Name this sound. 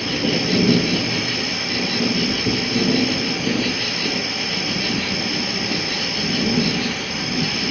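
thunder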